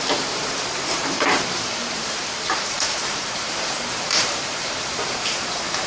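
Light clicks and taps from handling a circuit board, a soldering iron and a just-desoldered capacitor on a wooden table. There are about six, the sharpest about one and four seconds in, over a steady hiss.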